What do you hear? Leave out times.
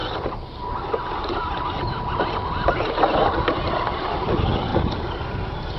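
Remo Hobby trail crawler's small electric motor whining steadily as the truck climbs over a pile of loose wooden boards.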